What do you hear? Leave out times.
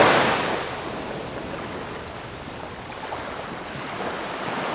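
Ocean surf: waves breaking and washing in.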